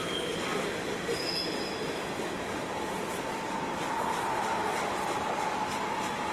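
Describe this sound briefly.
Freight cars, covered hoppers and boxcars, rolling steadily past on the rails.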